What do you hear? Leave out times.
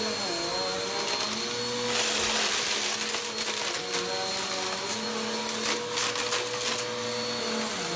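Upright bagless vacuum cleaner running on carpet, its motor hum dipping in pitch and recovering again and again as it is pushed and pulled over the pile. Crunchy debris and lint crackle loudly several times as they are sucked up.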